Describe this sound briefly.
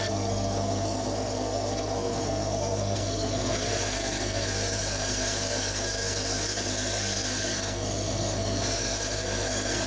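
Electric bench grinder running with a polishing wheel, a steady deep motor hum under the hiss of brass oil can parts being buffed against the wheel.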